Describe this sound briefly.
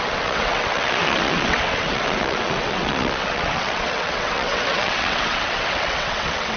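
Wind buffeting the microphone over the steady wash of small waves on a sandy shore, with a few brief knocks.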